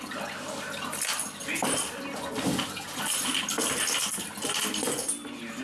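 A bunch of keys clinking and jangling as a small dog picks them up in its mouth and lets them fall, in a handful of sharp clinks spread over several seconds.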